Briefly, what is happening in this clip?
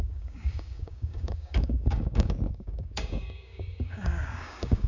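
Handling noise of a handheld camera being carried while walking: a low rumble on the microphone with many irregular thumps and knocks.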